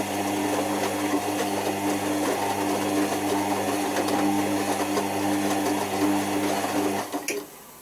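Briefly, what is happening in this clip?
Beko WMA510 washing machine's drum motor turning the drum through a pre-wash tumble, a steady motor hum with the laundry rustling inside.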